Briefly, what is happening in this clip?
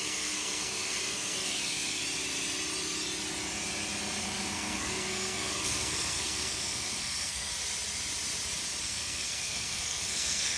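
Ford gasoline engine of a Grimmer Schmidt 125 CFM skid-mounted air compressor running steadily, with a strong steady hiss over the engine note.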